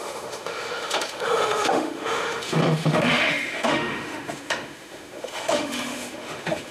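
A bundle of insulated electrical wires being pushed and pulled through a knockout into a steel breaker panel: rustling, with several sharp clicks and knocks as the wires and fittings hit the metal box.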